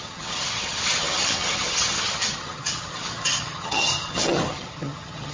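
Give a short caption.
Irregular sharp clicks and light knocks, about a dozen in all, a few carrying a brief high chirp.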